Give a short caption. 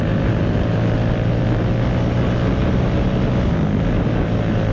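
Clone kart's single-cylinder four-stroke engine running hard, heard from on board the kart.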